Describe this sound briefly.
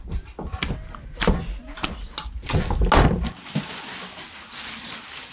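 Hand-kneaded bread dough in a large aluminium basin: knocks and thumps as it is pressed and folded.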